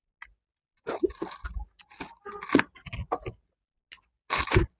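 People chewing and biting pizza slices close to a clip-on microphone: irregular bursts of crunching and mouth noises for a couple of seconds, then a short burst near the end.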